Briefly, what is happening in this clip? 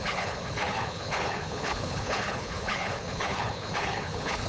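A recording of a real steam train.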